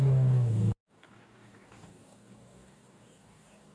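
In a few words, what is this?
car engine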